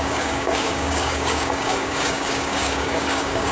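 Tomato and soya-sauce gravy sizzling in a stainless steel frying pan as a spatula stirs it, with a few short knocks of the spatula against the pan, one clear knock about half a second in. A steady low hum runs underneath.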